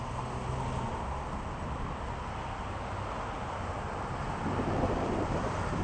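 Steady street noise of road traffic, with wind on the microphone.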